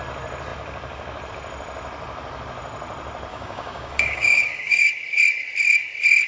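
Cricket chirping: a high pulsing chirp repeating about twice a second, which cuts in suddenly about three and a half seconds in. Before it there is only a low steady background hum.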